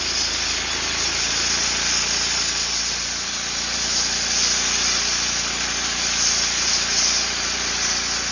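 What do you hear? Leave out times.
Wood-Mizer LT35 portable band sawmill running steadily, its engine under load as the band blade saws lengthwise along a white oak cant.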